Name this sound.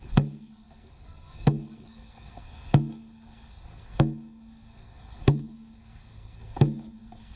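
drum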